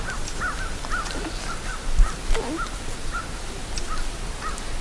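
Animal calls: a steady run of short, high, squeaky calls, about three a second.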